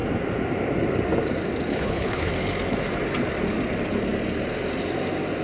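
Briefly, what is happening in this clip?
Electroputere LDE2100 (060-DA) diesel-electric locomotive's Sulzer engine running as it approaches, heard far off as a steady low rumble.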